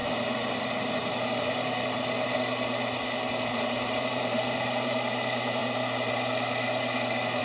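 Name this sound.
chicken plucker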